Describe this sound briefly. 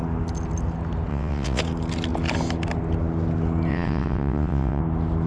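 Steady low hum of a motor running without change.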